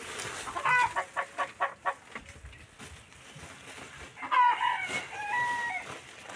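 Domestic chickens calling: a quick run of short clucks about a second in, then a longer drawn-out call that holds a steady note and steps down in pitch, from about four and a half to six seconds in.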